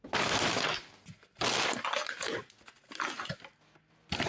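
A paper grocery bag and the trash inside it crackling and crunching as it is pushed and crushed down by hand, in four bursts, the longest about a second.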